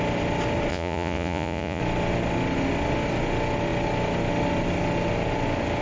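Steady mechanical hum of running machinery, with several steady tones over a constant whir and no change in level.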